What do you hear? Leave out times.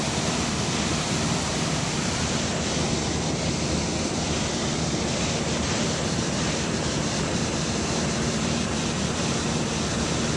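Steady, loud cabin noise inside a high-wing light aircraft in flight: the propeller engine's even drone under a wide rush of wind.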